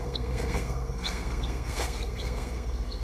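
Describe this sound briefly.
Outdoor ambience of small birds chirping: scattered short, high chirps over a faint, steady high-pitched tone. There are a few brief, soft knocks or rustles.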